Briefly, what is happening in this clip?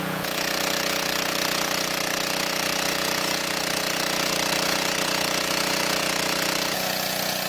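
Small engine-driven water pump running steadily, its outlet hose gushing water. The engine note shifts slightly a few times.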